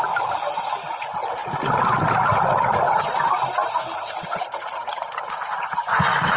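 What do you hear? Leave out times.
A scuba diver breathing through a regulator, heard through the camera's underwater housing.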